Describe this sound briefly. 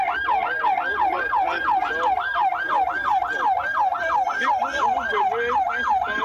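Emergency vehicle siren sounding continuously in a fast yelp.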